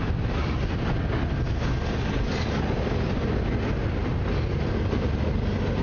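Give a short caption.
Double-stack intermodal container well cars of a freight train rolling past: a steady rumble of steel wheels on the rails, with scattered clicks and a faint humming tone that comes and goes.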